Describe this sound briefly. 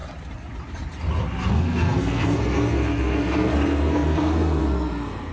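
Pickup truck's diesel engine with a vertical stack exhaust, running unevenly at low revs.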